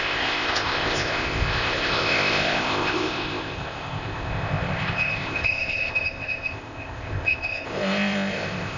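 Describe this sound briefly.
A heavy diesel lorry drives slowly past close by over the level crossing.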